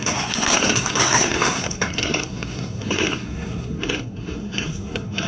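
Crunchy chewing of a large, hard Flamin' Hot Cheetos pretzel, a dense run of crunches about half a second in, then fainter, scattered crackles.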